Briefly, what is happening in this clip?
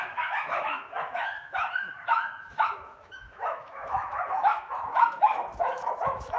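Dogs barking and yipping almost without a break as they wrestle in play.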